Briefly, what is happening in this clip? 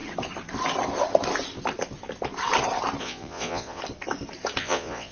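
A ladle stirring and scraping thick masala paste in a large metal pot as the paste fries: a run of quick scraping clicks over a low sizzle.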